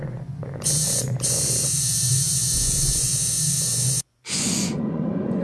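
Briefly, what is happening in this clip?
Steady electrical hum under a loud high hiss.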